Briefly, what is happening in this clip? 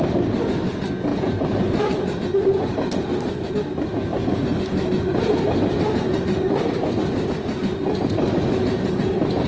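CP Rail coal train's coal cars rolling past, a steady rumble and clatter of steel wheels on the rails.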